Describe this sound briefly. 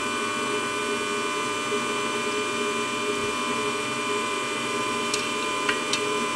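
Steady electrical hum made of several tones held at an even level.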